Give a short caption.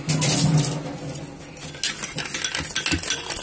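A metal spoon stirring sugar and a little water in a small glass bowl to dissolve it.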